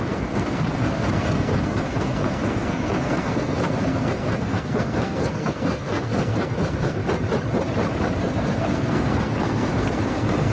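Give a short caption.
Jaw crusher running and crushing stone: a loud continuous grinding rattle over a low machine drone.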